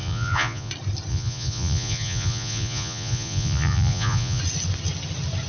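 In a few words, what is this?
spatula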